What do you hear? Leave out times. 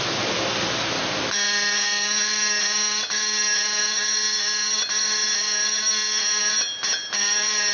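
Dot-peen marking machine's stylus pin hammering on the rim of a metal flange, giving a steady buzzing tone.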